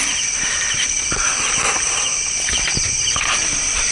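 Steady high-pitched chirring of crickets, with a few soft knocks scattered through it.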